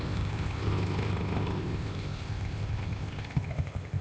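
Small motorcycle engine running while riding on a dirt track. About three seconds in the throttle eases off and the engine settles toward idle, its separate firing beats coming evenly, about ten a second.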